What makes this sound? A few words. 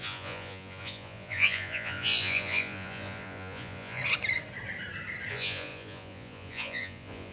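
lovebird chick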